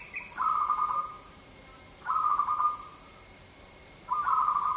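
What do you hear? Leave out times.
Zebra dove (perkutut) cooing.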